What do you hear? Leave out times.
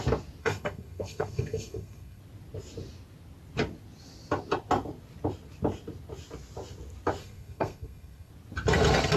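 Screwdriver driving small screws into the metal body of a Salter parcel scale, with scattered metallic clicks, scrapes and light knocks as the scale parts are handled.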